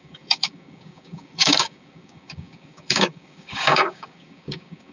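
Hands handling the plastic body of a Hubsan H501s quadcopter while seating its battery and switching it on: a couple of quick clicks, then several louder short knocks and rubs about a second apart.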